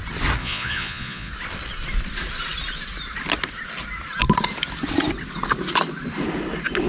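Hand ratchet pipe cutter squeezed closed on black poly pipe, with scattered clicks and small squeaks and one sharp snap a little under four and a half seconds in, the loudest sound.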